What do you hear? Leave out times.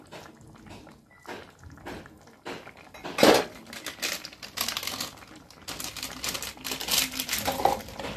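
Kitchen utensils clinking, knocking and scraping against metal pots and dishes in irregular bursts.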